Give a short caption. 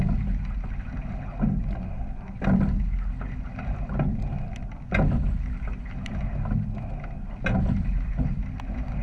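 Rowing shell under way.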